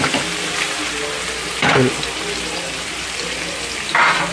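Masala-marinated chicken pieces sizzling steadily as they sear in a nonstick (Teflon) frying pan. Two brief louder sounds break in, about two seconds in and near the end.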